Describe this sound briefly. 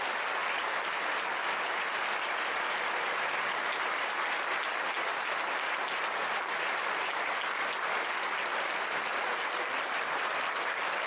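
Audience applause, a loud, steady ovation that keeps up without a break.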